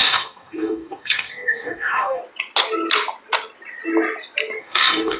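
Close-up eating noises: chewing and lip smacking, with a sharp click about a third of half a second in and a few shorter clicks later.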